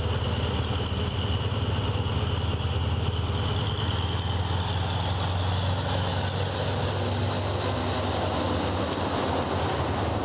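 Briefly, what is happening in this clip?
Diesel locomotive of a passenger train pulling away and approaching.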